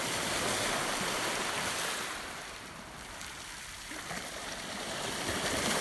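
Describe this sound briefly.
Lake Superior waves breaking and washing up a pebble beach.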